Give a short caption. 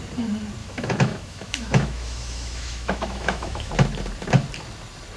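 Scattered short clicks and light knocks at irregular intervals.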